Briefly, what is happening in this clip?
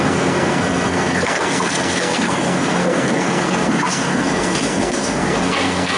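Hands splashing and sloshing water in a large aluminium pot while washing, with a few light clicks.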